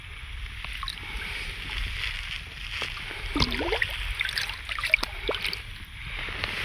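Lake water lapping and splashing quietly against a canoe's side as a hand moves a lake trout on a stringer in the water, with small scattered drips and clicks.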